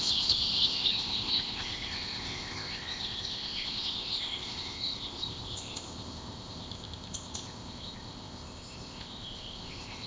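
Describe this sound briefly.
Birds chirping and trilling.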